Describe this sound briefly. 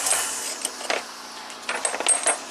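Steel pulley-tool pieces clinking against each other and the plastic case as they are picked through in a pulley puller/installer kit: a string of sharp, irregular metal clinks. A weed trimmer runs faintly in the background.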